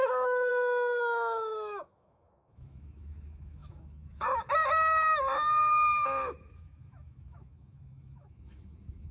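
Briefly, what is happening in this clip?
Roosters crowing.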